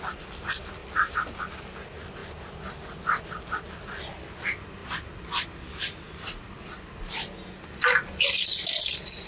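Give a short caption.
Fingers scrubbing shampoo lather into hair make soft, regular squishing strokes.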